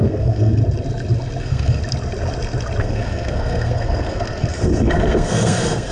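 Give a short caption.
Scuba regulator breathing underwater: a short inhale hiss.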